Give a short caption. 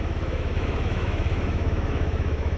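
Motorcycle running at low speed on a rough gravel road, a steady low rumble.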